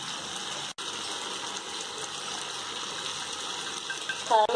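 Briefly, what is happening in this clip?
Tomato chutney sizzling steadily in a pan on a gas stove.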